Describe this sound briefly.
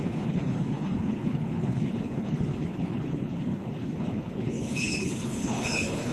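Argo Cheribon passenger train's coaches rolling past the platform as the train enters the station: a steady rumble of steel wheels on rails.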